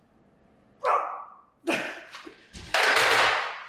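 A weightlifter's loud, forceful grunts and exhalations while straining through heavy barbell Romanian deadlift reps: short bursts about a second and two seconds in, then a longer, loudest one near three seconds.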